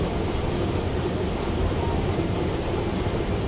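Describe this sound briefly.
Waterfall rushing: a loud, steady, even noise of falling water that does not change.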